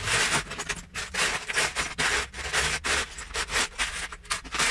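Loose plastic Lego bricks clattering and rattling as hands rummage through a plastic storage tub full of them: a rapid, irregular run of small clicks and scrapes.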